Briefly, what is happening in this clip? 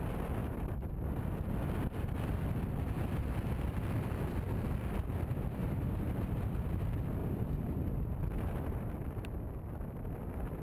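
Wind rushing over the microphone of a harness-mounted camera in paraglider flight: a loud, steady, deep buffeting with no engine note.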